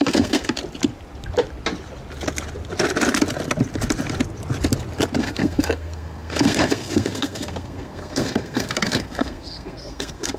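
Fish being handled in a plastic Igloo cooler box: irregular wet slaps and knocks of fish flapping and hitting the plastic, coming in clusters a few seconds apart.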